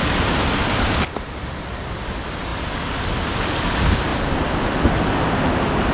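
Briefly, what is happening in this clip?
Waterfall's falling water rushing steadily.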